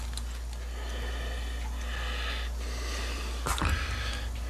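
A knife cutting into a clear ballistic gel block and hands working a bullet loose from it: faint clicks and a soft hissy rustle, then one sharp knock about three and a half seconds in. A steady low hum runs underneath.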